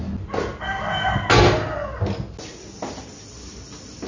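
An animal call, pitched with several overtones, from about half a second in. A single loud knock cuts in at about a second and a half.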